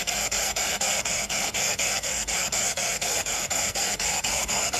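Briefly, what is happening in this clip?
Spirit box scanning through radio frequencies.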